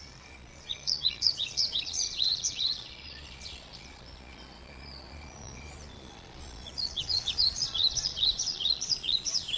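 A songbird chirping in two runs of quick, high chirps, one about half a second in and one near the end, each lasting two to three seconds.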